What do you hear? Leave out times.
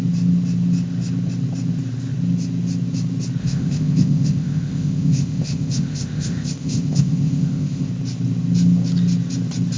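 Thick black Sharpie marker drawing short lines on paper.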